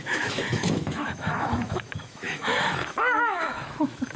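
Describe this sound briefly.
Shiba Inu growling and whining in excited play, in several wavering bursts with short clicks in between.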